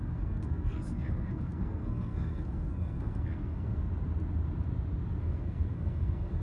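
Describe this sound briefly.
Steady low rumble of tyres and engine heard inside a car cabin at expressway speed, with a few faint ticks.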